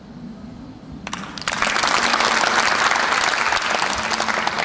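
Audience applause breaking out about one and a half seconds in and going on steadily, after a quiet opening with only a faint low hall hum.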